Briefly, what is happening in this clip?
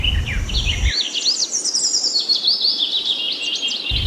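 Birds singing, with a steady stream of chirps and warbles over a low background hum.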